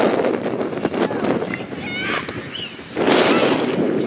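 Wind buffeting the camera microphone in gusts, strongest at the start and again near the end. In the lull about two seconds in there are distant high-pitched voices calling across the field.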